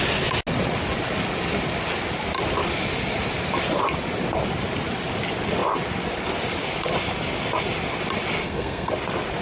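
A spoon stirring a pot of small shrimp, knocking and scraping against the sides of the earthenware pot at irregular moments. Under it is the steady rush of a stream.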